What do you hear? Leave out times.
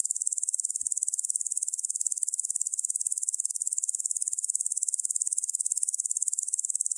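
Locusts buzzing: a steady, dense, high-pitched insect drone that never breaks or changes.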